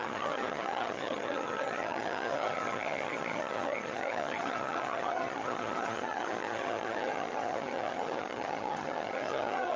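A crowd of onlookers talking over one another: a dense, steady babble of many voices. A short high tone repeats about once a second through the first half.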